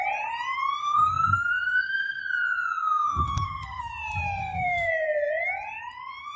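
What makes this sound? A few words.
siren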